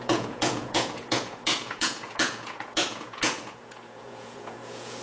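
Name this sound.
knock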